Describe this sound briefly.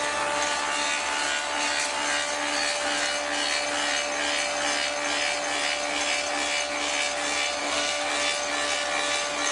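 1885 Ober copying lathe running steadily, machining a wooden axe handle, with the cutting noise of wood over a steady hum of several held tones.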